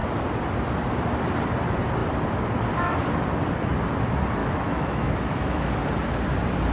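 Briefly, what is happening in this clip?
Steady rushing noise of the kind road traffic makes.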